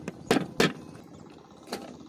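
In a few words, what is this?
bait preparation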